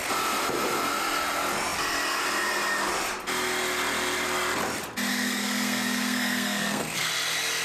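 Cordless reciprocating saw cutting through a metal radiator pipe. It runs steadily with a shifting pitch and stops briefly about three and a half and five and a half seconds in and again near the end.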